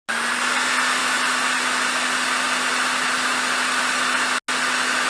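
Hair dryer running steadily: a rushing blow of air over a steady motor hum, starting a moment in and dropping out for an instant about four seconds in.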